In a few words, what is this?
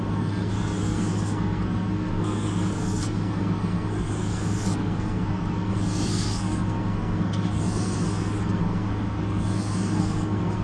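knife sharpening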